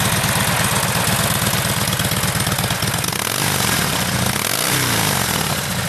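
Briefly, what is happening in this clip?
Harley-Davidson Dyna Fat Bob's 96-cubic-inch fuel-injected Twin Cam V-twin idling steadily.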